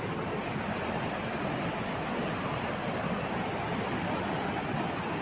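Mountain river rapids rushing over boulders: a steady, even rush of white water.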